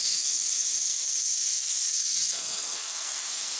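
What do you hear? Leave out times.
A steam cleaner's lance blasting a jet of steam: a steady, powerful hiss as the high-pressure steam breaks up grease on an engine.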